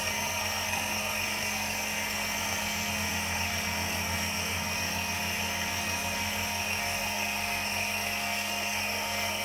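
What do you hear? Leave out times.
Tankless onboard air compressor running steadily, filling Air Lift LoadLifter 5000 helper air bags under a heavy trailer load.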